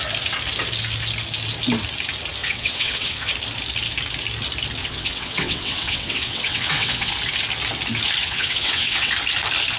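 Pre-boiled pork chunks deep-frying in hot oil in an aluminium wok: a steady sizzle with a few sharp clicks and pops as a spatula turns the pieces, getting a little louder near the end.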